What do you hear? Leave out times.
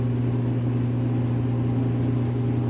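Top-loading direct-drive washing machine spinning its tub at speed: a steady motor hum with fainter whining tones that drift slowly up and down in pitch.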